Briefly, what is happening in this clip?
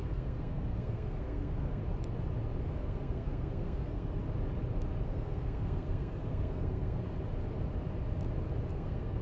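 Steady road and engine noise of a car driving at motorway speed, heard from inside the cabin.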